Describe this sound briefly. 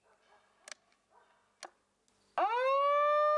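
Handheld megaphone being handled, with scattered clicks from its switch and strap.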